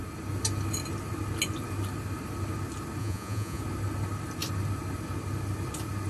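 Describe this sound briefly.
Covered pot of chicken simmering under a glass lid on the stove: a steady low hum, with a few light sharp clicks.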